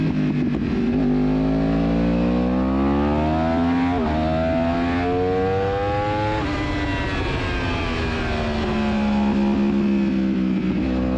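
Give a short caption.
Yamaha YZF-R1 sportbike's inline-four engine at full race pace, the revs climbing hard on the throttle and dropping sharply on braking and downshifts, over and over through a sequence of corners.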